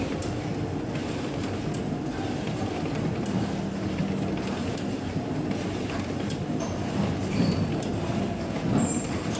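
Duplo eight-bin paper collator running: a steady mechanical clatter with repeated short clicks.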